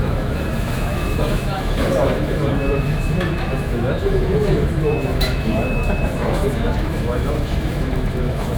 Bielefeld, Hauptbahnhof, main station. noisy atmosphere at MacDonalds, beeping sounds all over.
(tech note: Olympus LS5, OKM2+A3, binaural)